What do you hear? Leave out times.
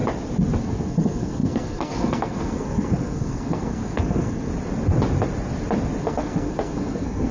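Consumer fireworks going off around the neighbourhood at a distance.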